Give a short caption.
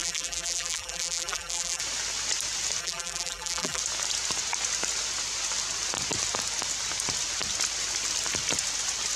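Forest ambience: a steady high hiss with many irregular sharp ticks and taps scattered through it.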